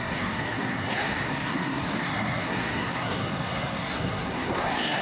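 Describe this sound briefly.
Young kitten meowing.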